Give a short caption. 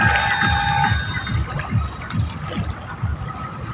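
River water lapping at the bank.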